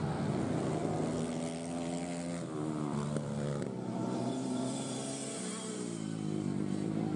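Racing dirt-bike engines revving hard as the bikes run past on a dirt track. The pitch climbs and drops again and again with the throttle and gear changes, with one falling glide about two and a half seconds in.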